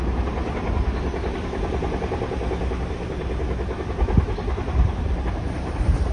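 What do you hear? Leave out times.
Steady low rumble of outdoor background noise.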